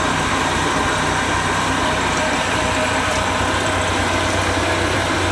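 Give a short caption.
Engine of a Zenoah ZHM1500 self-propelled crawler flail mower running steadily at idle, in good working order.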